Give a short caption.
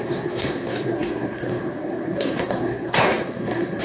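Clear plastic shrink-wrap being peeled off a plastic slime jar and crumpled by hand.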